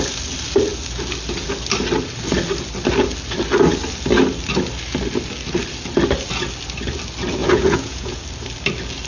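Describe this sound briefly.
A wooden spatula stirring and scraping in an aluminium pot, in irregular strokes, through sliced onions and potatoes frying in oil, over a steady sizzle. The tomato paste is being mixed into the fried onion, potato and spice base.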